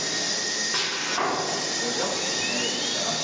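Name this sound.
CNC machine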